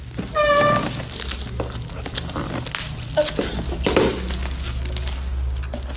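Bubble wrap crinkling and crackling as it is pulled off a cardboard box, with scattered sharp crackles, the loudest about four seconds in.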